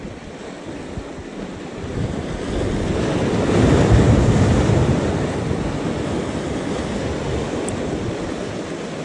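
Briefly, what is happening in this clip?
Sea surf washing and breaking against concrete breakwater blocks, with wind buffeting the microphone.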